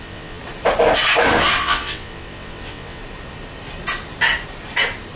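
Handling noise on a glass tabletop as biscuit dough is worked by hand: a loud clattering scuffle about a second in, lasting about a second, then three sharp taps near the end.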